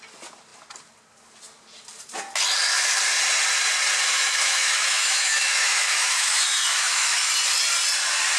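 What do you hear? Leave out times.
Angle grinder disc gouging a groove 1 to 2 mm deep along a weld seam in steel plate.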